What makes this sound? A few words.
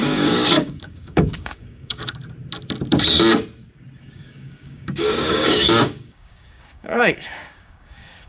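cordless drill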